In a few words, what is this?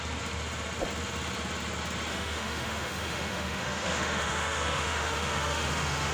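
combine harvester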